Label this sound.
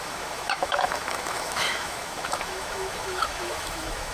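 knife chopping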